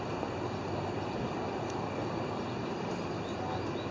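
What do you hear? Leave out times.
Steady outdoor background hiss with a few faint bird chirps.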